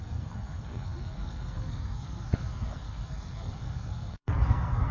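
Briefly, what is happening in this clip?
Steady high-pitched insect buzzing over a low rumble.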